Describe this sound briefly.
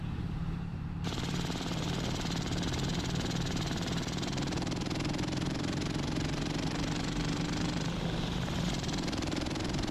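Vincent Rapide Series C 1000cc V-twin engine running steadily while the bike is ridden along the road, with wind and road rush.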